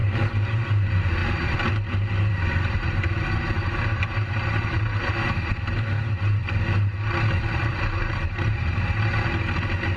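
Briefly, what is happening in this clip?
Motorcycle engine running hard as the bike is ridden over a dirt track, its note rising and falling with the throttle.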